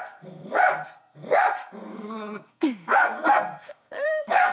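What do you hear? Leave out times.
Dachshund barking excitedly in a rapid, irregular series of about ten sharp barks, with low growls between them.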